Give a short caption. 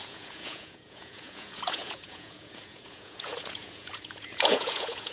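Water sloshing around a carp held in a floating sling at the pond's edge, with a few small splashes.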